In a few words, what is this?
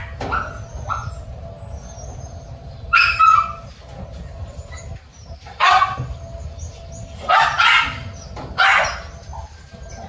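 dog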